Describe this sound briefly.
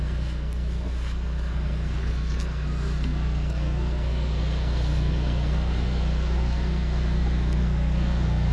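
A steady low mechanical hum, engine-like.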